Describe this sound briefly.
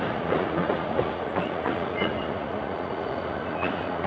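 Diesel locomotive No. 7369 rolling through a rail yard.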